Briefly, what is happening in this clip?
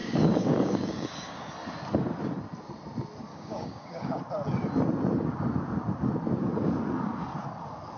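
Motor and propeller of a radio-controlled eagle model plane whining.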